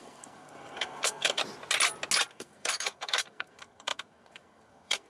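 A quick run of sharp clicks and small rattles, like small hard objects being handled, for about two and a half seconds starting half a second in. One more sharp click comes near the end.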